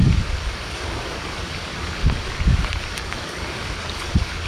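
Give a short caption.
Steady rain falling on a pond, a constant hiss.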